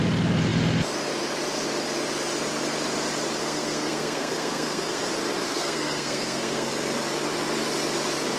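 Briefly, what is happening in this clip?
Wood-Mizer LT15 portable band sawmill running, its band blade cutting through a hard maple log with a steady engine-and-saw noise. The sound changes abruptly a few times.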